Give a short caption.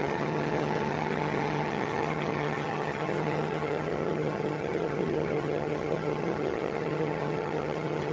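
Charcoal stick extruder running, its electric motor and drive giving a steady mechanical hum with a few faint ticks scattered through it.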